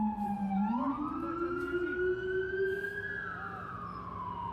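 Emergency vehicle siren in a slow wail: the pitch falls, rises again from about half a second in, then falls once more.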